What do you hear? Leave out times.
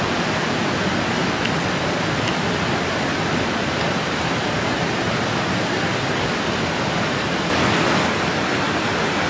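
A mountain river rushing over boulders and small cascades: a steady, fairly loud hiss of running water.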